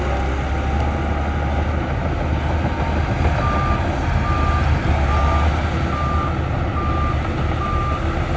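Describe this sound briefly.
A heavy earthmoving machine's engine running steadily.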